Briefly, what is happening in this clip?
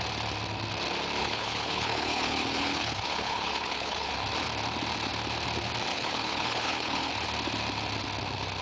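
Motorcycle engine heard from on board while riding, its revs climbing and falling again and again through gear changes and bends, over steady wind noise.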